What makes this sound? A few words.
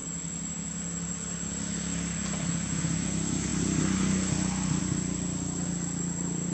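vehicle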